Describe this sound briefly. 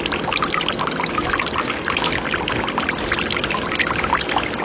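Garden fountain running: water spilling over the stone bowl and trickling and splashing steadily into the basin below.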